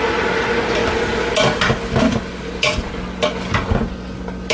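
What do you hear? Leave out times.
A wooden spoon knocking and scraping against the stainless steel inner pot of an Instant Pot as sautéing mushrooms are stirred.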